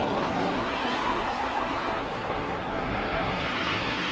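Surf breaking and washing up over a shingle beach: a steady, loud rush of waves.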